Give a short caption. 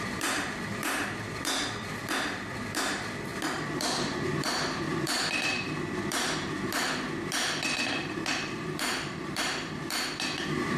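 Hand hammer striking a glowing bar of titanium on a steel anvil.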